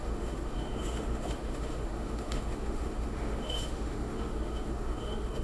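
Soy wax pellets poured and shaken from a glass jar into a glass bowl: soft crunchy rustling with scattered light clicks as the beads fall and the glass is handled.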